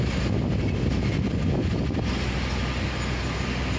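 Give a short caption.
KA Sawunggalih passenger train rolling slowly past along the platform: a steady rumble of coach wheels on the rails with a constant low hum from the train.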